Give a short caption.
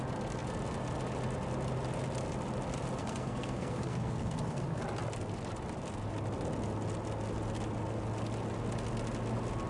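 Vauxhall Corsa driving on a wet road: a steady low engine hum under a haze of tyre and road noise, with rain on the car.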